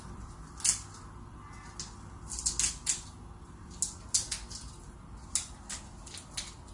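Indian ringneck parakeet picking at a hanging treat ball with its beak to get a peanut out: irregular sharp clicks and taps, a dozen or more, some louder than others.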